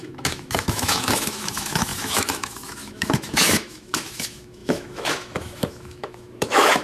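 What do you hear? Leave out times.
Plastic shrink-wrap and plastic-wrapped card packs crinkling and tearing as small cardboard trading-card boxes are opened by hand, in irregular rustles and sharp crackles.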